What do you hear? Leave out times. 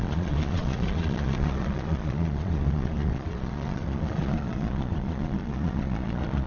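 Long rake of covered freight wagons rolling past close by, wheels clattering steadily over the rail joints, with the diesel engines of the ALCO locomotives hauling it running on as they draw away.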